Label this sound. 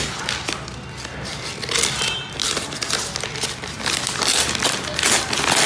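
paper envelope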